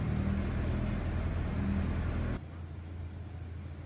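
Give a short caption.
Kubota 3.3-litre diesel engine of a miniature-railway diesel locomotive running at raised revs in the cab, building air pressure for the brakes.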